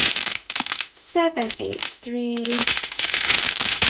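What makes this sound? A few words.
plastic bag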